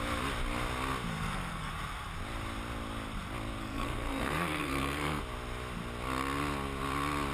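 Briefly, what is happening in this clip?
Yamaha YZ250F dirt bike's 250 cc four-stroke single-cylinder engine, heard from a helmet camera, revving up and falling back again and again as the rider works the throttle and gears.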